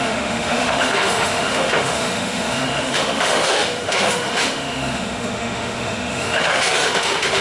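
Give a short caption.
Hitachi EX120 hydraulic excavator working: its diesel engine running steadily under a high hydraulic whine that rises and falls as the boom and bucket move, with frequent clanks and knocks from the bucket digging mud.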